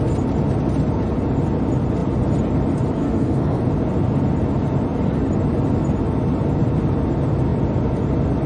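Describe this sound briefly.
Airplane cabin noise in flight: a steady low rumble with a faint steady tone running through it.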